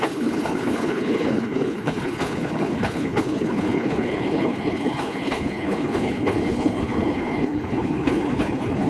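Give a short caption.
Steel wheels and bogies of a passing train rolling close by: a steady rumble with repeated sharp clacks of wheels over the rail, and a faint high wheel squeal.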